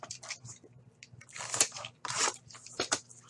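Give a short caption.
Crinkling and tearing of plastic wrap and foil card packs as a sealed hobby box of hockey cards is opened by hand, in irregular bursts, with a faint steady hum underneath.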